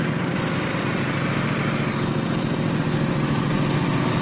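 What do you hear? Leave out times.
Great Dane mower's engine running steadily at a constant speed.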